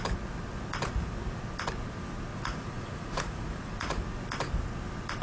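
Computer mouse button clicking: about nine sharp, faint clicks spaced just under a second apart, each a press followed closely by a release.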